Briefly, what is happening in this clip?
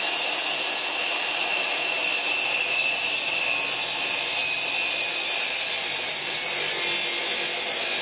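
Electric circular saw on a homemade sliding saw table running and cutting through an HDF board lengthwise, a steady high whine, together with a shop vacuum pulling dust from the blade guard.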